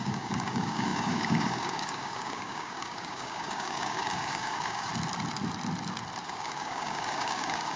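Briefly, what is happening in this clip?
Wingbeats of a huge flock of racing pigeons, about 1725 birds, pouring out of their transport truck and taking off together.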